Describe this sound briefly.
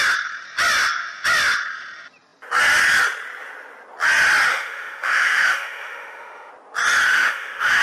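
Crows cawing: quick runs of four or five harsh caws with short pauses between them.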